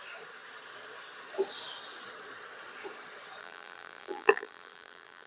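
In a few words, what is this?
frying pan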